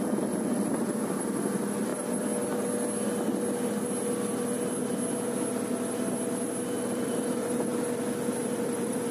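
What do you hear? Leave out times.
Speedboat engine running at a steady cruising speed while towing a parasail, a constant drone over the rush of the churning wake and wind.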